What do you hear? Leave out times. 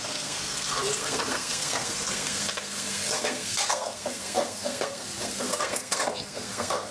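Chopped onion frying with garlic and green chilli in butter and oil, sizzling steadily while it is stirred in the pan, with frequent short scrapes and taps of the stirring utensil against the pan. The onion is being sautéed until it turns glassy.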